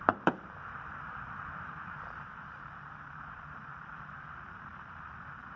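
Three quick clicks as a tinted glass sample is set into the slot of a handheld solar spectrum transmission meter, then a steady background hum.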